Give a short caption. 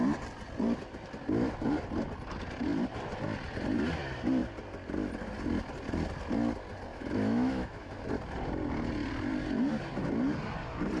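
Enduro motorcycle engine ridden off-road.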